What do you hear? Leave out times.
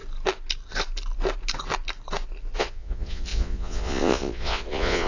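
Close-miked eating sounds: wet chewing of raw shrimp and flying-fish roe, with dense, irregular crackling and popping as the tobiko bursts. At times a plastic spoon scrapes across the tray.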